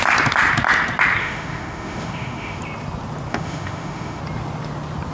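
Running footsteps on a forest dirt path, about three strides a second with a rushing noise, stopping before one and a half seconds in. Then a quiet outdoor background with a single light knock near three and a half seconds in.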